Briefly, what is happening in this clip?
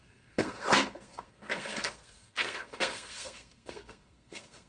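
Trading cards being handled on a table.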